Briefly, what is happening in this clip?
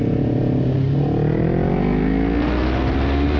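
Kawasaki Ninja 400's parallel-twin engine heard from onboard, its revs rising and falling several times as the bike accelerates out of corners and slows into them. Wind rushes over the microphone, loudest while the revs are highest.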